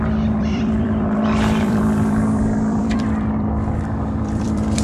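Steady mechanical drone of a motor holding one unchanging pitch, with a brief hiss about two seconds in.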